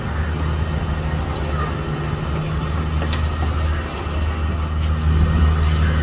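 Perkins four-cylinder diesel engine of a PEL-JOB 256 mini wheel excavator running steadily as the machine drives, a deep even hum that grows louder about five and a half seconds in as it comes closer.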